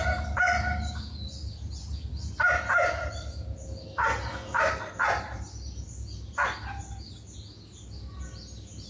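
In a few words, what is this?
animal calls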